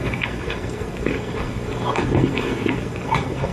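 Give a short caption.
Close-up chewing of pork rib meat and bean stew: irregular wet mouth clicks and smacks, with a few sharper clicks.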